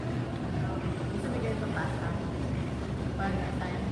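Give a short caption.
Steady background hubbub of a busy eating place: indistinct voices over a continuous low hum.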